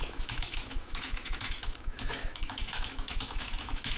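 Computer keyboard typing: a steady run of keystrokes, several a second, as a sentence is typed.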